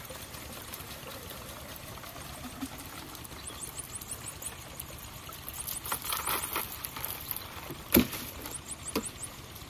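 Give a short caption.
Water poured from a plastic jerry can into a diesel water pump set's pipe, trickling and splashing inside: priming the centrifugal pump before the engine is started.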